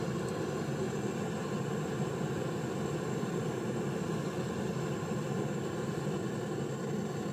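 Hand-held gas brazing torch flame blowing with a steady rushing hiss while it heats a copper pipe joint on a refrigerator compressor for brazing.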